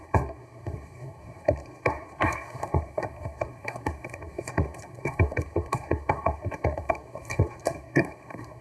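A spoon stirring thick fluffy slime mix in a clear plastic tub, giving irregular clicks and knocks against the tub, a few each second, with several louder knocks.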